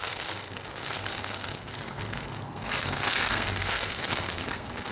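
Clear plastic bags of diamond-painting drills crinkling as they are handled and turned over, louder for a moment about three seconds in.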